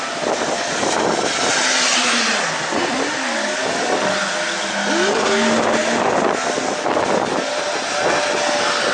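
Road traffic passing, with vehicle engine tones gliding up and down as cars go by, over a steady street noise.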